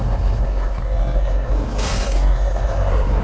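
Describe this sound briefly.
Diesel locomotives on the rear of a loaded coal train passing close by: engines running with a steady whine and a heavy rumble of wheels on rail.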